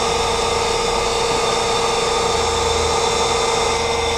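TruTech TT8500 CNC centerless profile grinder running with its wheel spindle and variable-speed regulating roller turning: a steady machine hum with one strong, steady tone.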